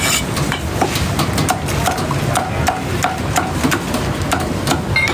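A cleaver chopping roast pig on a thick wooden chopping block: a steady run of sharp chops, about three a second.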